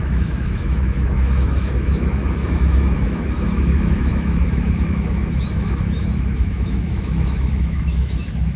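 Outdoor ambience at a lakeshore: wind rumbling on the microphone, with many short high chirps of small birds scattered throughout.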